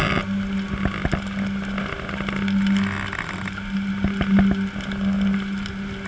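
Big bonfire of a burning wooden structure, with scattered sharp cracks and pops, over a steady low engine-like hum that swells and eases every second or two.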